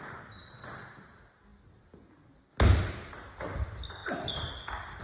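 Table tennis rally: after a quiet pause, sharp clicks of the ball off the bats and the table begin about three seconds in, coming every half second or so, with brief high squeaks of shoes on the hall floor.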